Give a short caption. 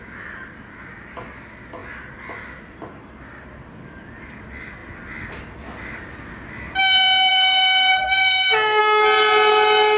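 Crows cawing repeatedly while a Vande Bharat Express train approaches.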